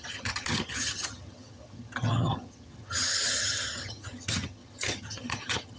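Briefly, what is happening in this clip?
Glossy paper pages of a CD booklet being handled and turned: soft rustles and small clicks.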